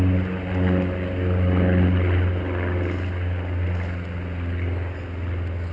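An engine running with a steady low hum that grows gradually fainter toward the end.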